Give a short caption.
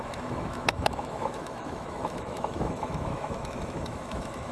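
Steady rumble and rush of a bicycle rolling along a paved path, picked up by a bike-mounted action camera, with car traffic passing on the road alongside.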